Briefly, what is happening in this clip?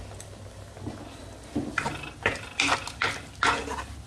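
Wooden spoon stirring squid in sauce in a nonstick wok.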